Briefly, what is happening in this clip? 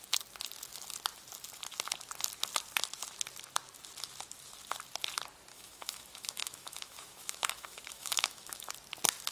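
Plastic packaging around a brush crinkling as it is handled, a continuous run of irregular crackles.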